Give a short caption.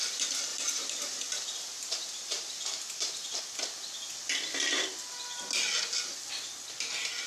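Steel skimmer clinking and tapping against the rim of a kadhai and a steel plate, many light irregular clicks with a couple of longer scrapes, as fried pakoras are lifted out of the hot oil, drained and tipped onto the plate.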